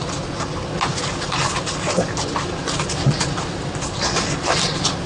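Straps and fabric of a camouflage tactical vest being handled as a pouch strap is threaded through its webbing: faint rustling with a few light clicks, the sharpest about a second in.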